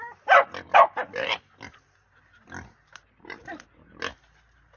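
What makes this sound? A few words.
wild boar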